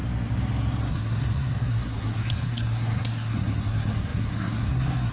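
Sports car engines running steadily at low speed as a Ferrari FF and then an Audi R8 creep past. Three short high chirps come about halfway through.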